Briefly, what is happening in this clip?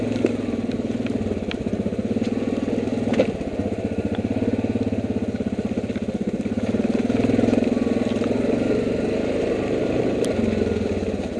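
ATV engine running steadily at low revs as the quad crawls down a rough, rocky trail, its pitch wavering slightly, with a few sharp clicks and knocks.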